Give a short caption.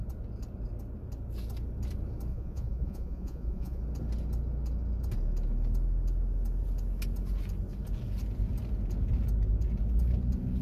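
Car driving: steady low engine and road rumble, with scattered faint clicks.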